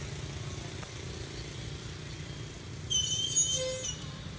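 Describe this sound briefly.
Steady low rumble of road traffic.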